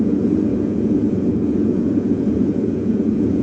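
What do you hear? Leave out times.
Gas-fired melting furnace burner running with a steady, even rush while it heats a crucible of copper pipe pieces to melt them.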